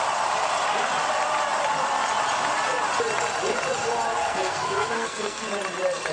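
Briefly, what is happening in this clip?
Crowd of spectators in the stands cheering in a steady roar.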